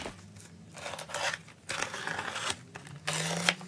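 Packing tape on a cardboard shipping box being slit with a box cutter, in several short scraping strokes.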